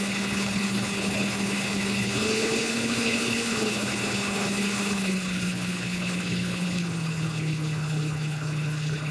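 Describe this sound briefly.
Oster countertop blender motor running steadily while pureeing a fermented pepper mash.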